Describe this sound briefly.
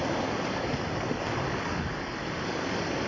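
Surf breaking and washing over a sand and shingle beach, a steady rushing noise that swells and eases as the waves come in, with wind on the microphone.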